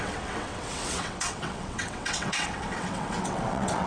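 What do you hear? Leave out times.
Scattered light clicks and taps of a carbon handlebar being handled and seated in a bicycle stem clamp.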